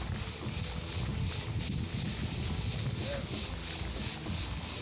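Paddlewheel pond aerator running, its paddles churning the water in a steady hiss that pulses about three times a second.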